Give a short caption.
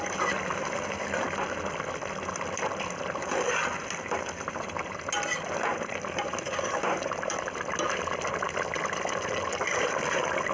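Chicken gravy boiling hard in a metal pot, bubbling steadily, with scattered sharp clicks and knocks of a metal spatula or ladle against the pot.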